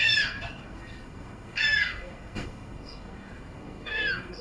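An animal calling three times, short calls falling in pitch about two seconds apart. A faint click comes in the middle and a dull low thump comes near the end.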